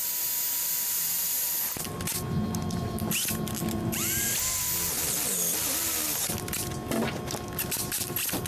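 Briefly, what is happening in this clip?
A DeWalt 20V cordless drill boring a hole through a flat steel bar clamped in a vise, the bit cutting in long stretches with short pauses between.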